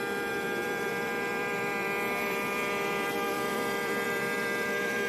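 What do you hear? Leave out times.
CNC router spindle milling out the wooden autoharp frame, with its dust extraction running: a steady whine with many overtones.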